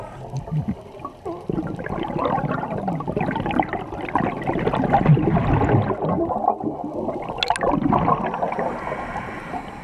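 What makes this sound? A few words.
scuba bubbles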